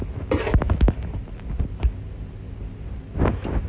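Metal ladle spooning and spreading thick tomato-and-meat sauce over lasagna sheets in a baking dish: a series of soft low thuds and a few short knocks of the ladle against the dish.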